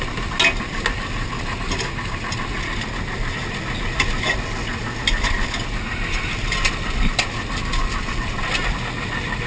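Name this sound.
crawfish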